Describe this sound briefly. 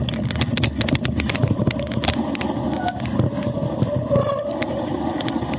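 Mountain bike ridden over a muddy, stony track, heard from a camera on the bike or rider: a steady rumble of tyres and wind on the microphone, with frequent rattling clicks and knocks from the bike.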